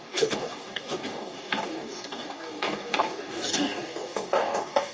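Irregular metallic clicks, knocks and scrapes as a rammer is worked in the barrel of a small model cannon during loading, with one louder knock about four and a half seconds in.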